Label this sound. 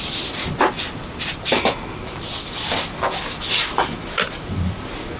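pencil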